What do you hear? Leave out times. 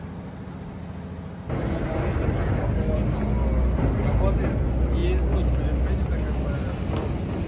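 Canal passenger boat's engine running steadily, heard from inside the canopied cabin.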